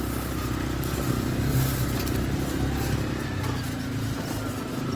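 Engine of an off-road utility vehicle running steadily as it drives along.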